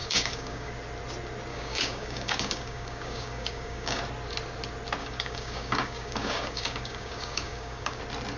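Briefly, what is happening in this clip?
Plastic snaps of a 13-inch plastic MacBook's LCD bezel clicking loose one at a time as a small flat-blade screwdriver pries along the edge, with faint scraping of the blade against the plastic between the clicks.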